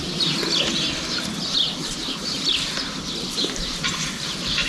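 Near-quiet outdoor ambience with faint, high chirps of small birds, a short call about once a second.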